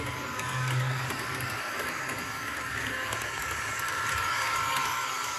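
Bachmann Thoroughbred HO-scale model train running forward on its track: the locomotive's small electric motor whines steadily, with light ticking from the wheels and rail joints. It grows louder about three and a half to four and a half seconds in as the train passes close.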